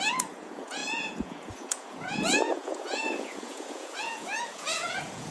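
Crimson rosellas calling: a run of short calls that rise and fall in pitch, coming in quick clusters, the loudest about two and a half seconds in.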